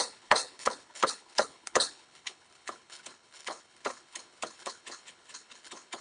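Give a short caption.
Stone pestle pounding garlic, shallots and chilli in a stone mortar.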